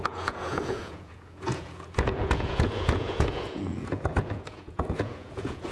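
Steel bolts and a plywood board knocking and clinking on a wooden workbench as bolts are pushed through drilled holes in the plywood: a quick, irregular run of taps and knocks. A low steady hum stops about one and a half seconds in.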